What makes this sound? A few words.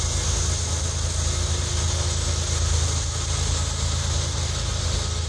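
freight train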